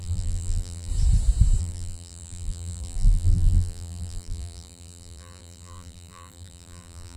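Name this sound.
wind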